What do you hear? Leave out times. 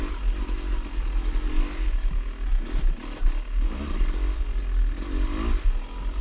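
Dirt bike engine revving up and down again and again as the throttle is opened and closed, with short rattles and knocks from the bike over the rough trail and a heavy low rumble of wind on the microphone.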